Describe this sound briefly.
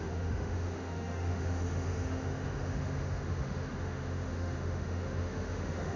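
Large diesel engines of heavy Caterpillar wheel loaders running steadily with a deep drone.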